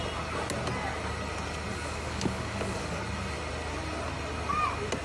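Sharp, isolated plastic clicks and taps as a screwdriver and fingers work the interior door trim of a BMW X3 (F25): a few spread out, then two in quick succession near the end. Under them runs a steady low hum.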